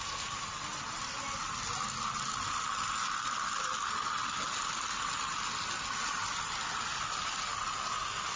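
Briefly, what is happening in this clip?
Battery-powered toy trains running round plastic track.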